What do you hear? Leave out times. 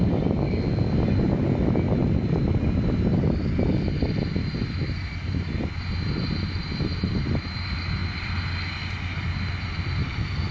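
Claas Ares 816 tractor running a Claas Variant 180 RotoCut round baler, its steady engine hum growing louder as it draws closer.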